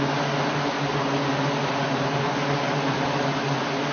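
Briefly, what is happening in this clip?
Northrop Grumman E-2 Hawkeye's twin Allison T56 turboprop engines running on deck, propellers turning with a loud, steady hum that does not change in pitch.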